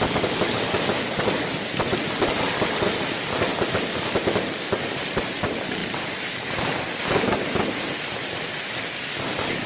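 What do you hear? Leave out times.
Strings of firecrackers going off without a break, a dense rapid crackle of bangs throughout.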